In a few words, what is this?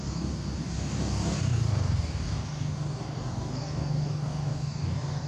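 vehicle engine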